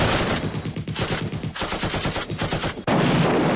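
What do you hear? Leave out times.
Heavy, continuous automatic gunfire, many rounds packed close together, loud throughout.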